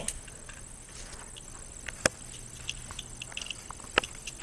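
Cyber Pegasus Beyblade top spinning in a plastic Beystadium, with a light scratchy patter and scattered small clicks as it skids and knocks against the stadium. Sharper clicks come about two seconds in and again about four seconds in.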